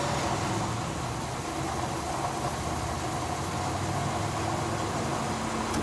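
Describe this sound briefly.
The 1970 Cadillac's original 472-cubic-inch V8 idling steadily moments after starting, heard close up at the open hood. The owner calls it really smooth.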